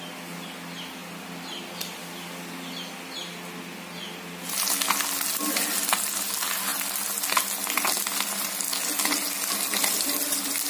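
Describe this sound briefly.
Pieces of fish frying in hot oil in a black kadai.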